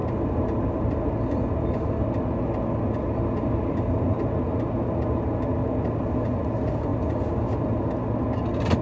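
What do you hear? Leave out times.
A heavy vehicle's engine running steadily, with a few faint sharp clicks here and there.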